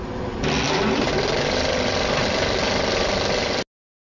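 Film projector running with a rapid, steady mechanical clatter, getting louder about half a second in and cutting off suddenly just before the end.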